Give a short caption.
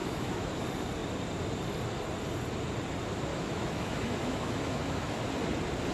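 Rough surf breaking along a beach, a steady even rush of noise.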